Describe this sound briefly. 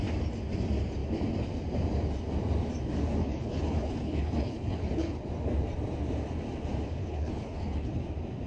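Freight train of covered hoppers and gondolas rolling past close by: a steady rumble of steel wheels on the rails with clickety-clack over the rail joints and scattered sharp clicks.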